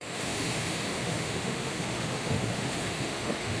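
Heavy rain pouring onto a flat rooftop: a dense, steady hiss that starts abruptly just after the beginning and holds at an even level.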